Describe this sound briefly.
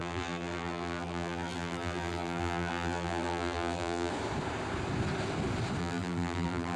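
Airbus A330-200's twin jet engines at taxi power as the airliner rolls past.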